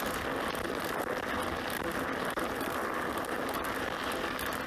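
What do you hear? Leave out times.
Mountain bike ridden along a sandy dirt track.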